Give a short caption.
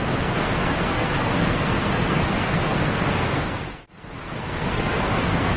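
Waterfall rushing in a steady, dense hiss of falling water.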